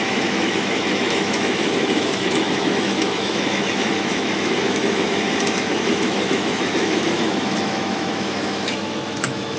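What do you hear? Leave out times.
Metal lathe running steadily.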